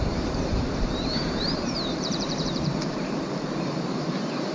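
Open-air ambience with a bird calling near the middle: a few quick rising whistles, then a fast run of about eight short high notes. A low rumble underneath stops about two and a half seconds in.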